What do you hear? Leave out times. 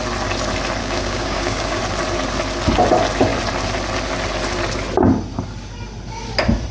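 Food cooking on the stove: a steady hiss, with a few sharp knocks of a utensil against the pan.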